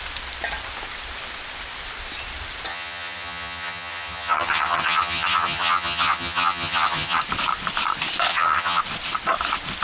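Cumin seeds being ground on a shil-nora, a stone grinding slab with a hand-held stone muller. The grinding starts about four seconds in and goes on as quick, rhythmic scraping strokes of stone over seed.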